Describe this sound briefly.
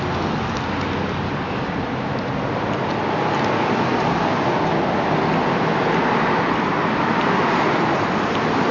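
Steady road traffic noise.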